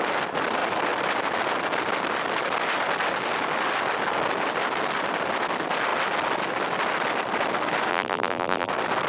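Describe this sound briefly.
Steady loud rush of wind and running noise from a moving regional passenger train, heard at an open carriage window with the air buffeting the microphone.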